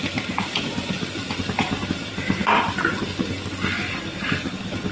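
Tempering in hot oil in an aluminium pot: mustard seeds and ground spices crackling with scattered faint pops, and one sharp knock about two and a half seconds in.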